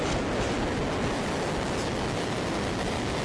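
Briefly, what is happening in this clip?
Firefly Alpha's four kerosene-fuelled Reaver first-stage engines at liftoff.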